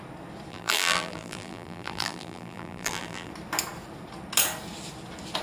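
A few separate clicks and taps of hard plastic and metal parts being handled inside an open desktop PC case. The loudest is a sharp click with a brief ring about half a second in; the others are fainter.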